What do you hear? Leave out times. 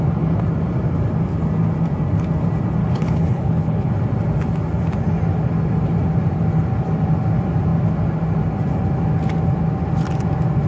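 Steady in-flight cabin noise of a Boeing 777-200.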